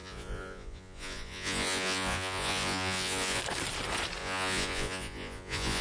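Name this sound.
paper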